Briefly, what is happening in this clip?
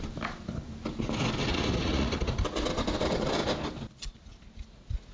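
Thin tools run around the inside of an aluminium chiffon tube pan to loosen the baked cake.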